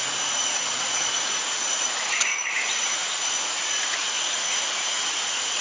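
Outdoor ambience of insects droning, several steady high-pitched whines that hold throughout. A faint low hum fades out within the first second, and a few brief bird chirps come about two and a half seconds in.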